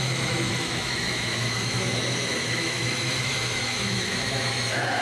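Model tandem-rotor Chinook helicopter in hovering flight: a steady high whine from its motors and counter-rotating rotor blades, briefly louder near the end.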